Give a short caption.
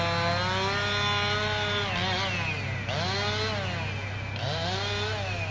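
Chainsaw revving up and down over and over.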